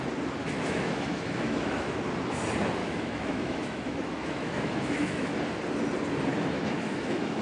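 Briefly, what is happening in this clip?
Freight train of autorack cars rolling past: a steady, continuous rumble and rattle of steel wheels on the rails, with occasional sharper clicks.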